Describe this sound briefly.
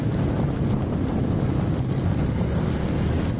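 Motorcycle riding along a cobblestone street: steady engine noise mixed with a fast, irregular rattle of the tyres over the paving stones.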